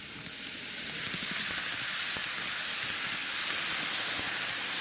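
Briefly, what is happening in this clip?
N-gauge model train (Micro Ace Keio 9000 series, ten cars) running on curved canted track: a steady hissing rattle of wheels on the rails.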